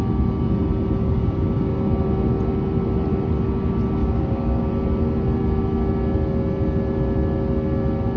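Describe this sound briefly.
Airbus A320 cabin noise.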